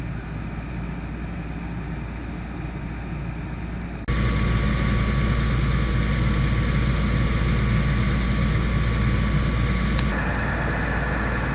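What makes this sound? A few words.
fire engine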